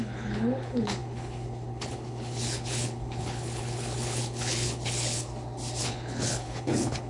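A hand rubbing and tapping on a car's sheet-metal hood, light scattered taps over a steady low hum. A short vocal sound comes about six and a half seconds in.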